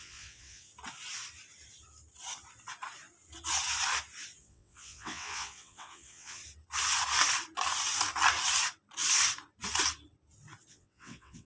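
Hands crumbling and rubbing dry, powdery red dirt in a plastic tub: a dry, grainy rustle in repeated bursts, loudest about six and a half to nine and a half seconds in and thinning to a few light pats near the end.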